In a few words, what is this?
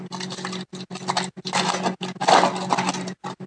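card pack wrapper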